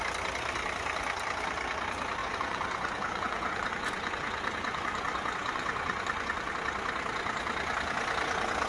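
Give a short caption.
Scania P114 truck's inline-six diesel engine idling steadily.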